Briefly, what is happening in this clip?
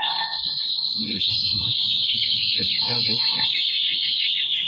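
Continuous high, rapid chirping and twittering of birds.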